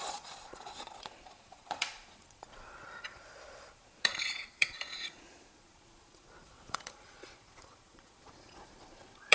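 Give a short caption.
Metal spoon clinking and scraping on a plate of mutton biryani in sharp, irregular clicks.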